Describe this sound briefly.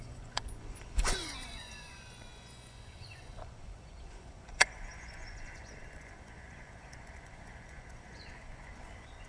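A cast with a spinning rod.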